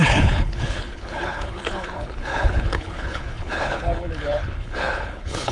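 A cyclist breathing hard and heavily in repeated gasps while climbing a steep gravel track at race effort, exhausted and with a side stitch, over the low rumble of bike tyres on loose gravel.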